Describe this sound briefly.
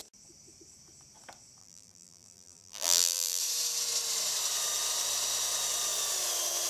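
Cordless drill boring into a metal bar in two runs.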